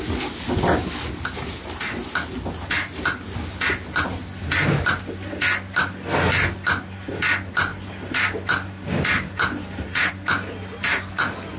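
Bucket milking machine running, its pulsator clicking in an even rhythm about two and a half times a second over a faint steady hum of the vacuum line. The clicks start about one and a half seconds in.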